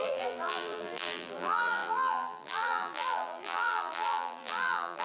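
A crowd clapping in rhythm, about two claps a second, with voices chanting or shouting in time over the claps from about one and a half seconds in.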